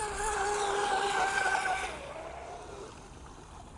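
Traxxas M41 Catamaran Widebody RC boat's brushless electric motor whining steadily at speed, then fading away about two seconds in as the boat slows off the throttle.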